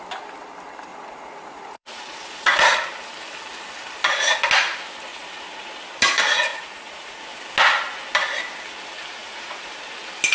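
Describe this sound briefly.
Mixed vegetables sautéing in a stainless steel skillet with a steady sizzle, while metal spoons clink and scrape against the pan as they are stirred and tossed.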